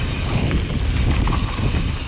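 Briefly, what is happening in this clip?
Wind buffeting a GoPro's microphone in gusts, over the rolling tyre and frame noise of a Canfield mountain bike riding down dirt singletrack.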